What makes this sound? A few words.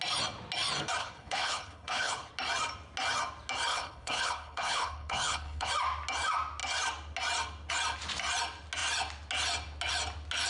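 file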